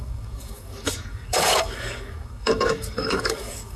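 Adjustable wrench clinking against the brass fittings of a tempering valve as its nuts are tightened: a handful of short, sharp metallic clicks a second or so apart, over a faint low hum.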